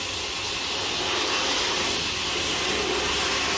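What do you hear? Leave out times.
Pomeranian puppies yapping in several short, high barks.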